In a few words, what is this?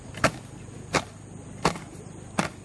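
hoe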